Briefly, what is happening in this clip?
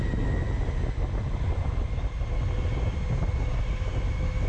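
Electric go-kart motor whine that rises and falls in pitch several times as the kart speeds up down the straights and slows for corners, over a heavy low rumble from the chassis and air.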